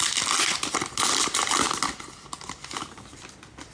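Foil trading-card pack being torn open and crinkled by hand, loud for about two seconds, then dying down to faint rustling as the cards come out.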